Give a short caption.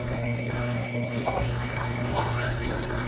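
Water from a salon shampoo-bowl sprayer running steadily over hair and into the basin, with a few small splashes and knocks from the hands at work.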